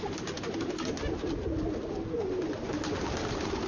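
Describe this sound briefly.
A flock of domestic pigeons cooing continuously at close range. Several spells of clicking and rustling come through over the cooing.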